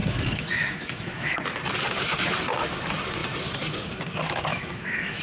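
Dry sand-cement balls being crumbled in a tub: gritty crunching and crackling with scattered sharp cracks, the two loudest about one and two seconds in.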